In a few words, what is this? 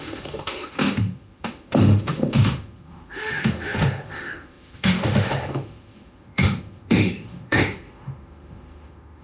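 pouring water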